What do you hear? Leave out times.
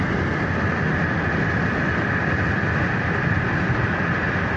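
Steady road noise heard inside a car's cabin at highway speed: tyre and engine noise.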